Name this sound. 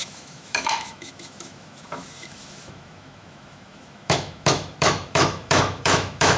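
coping saw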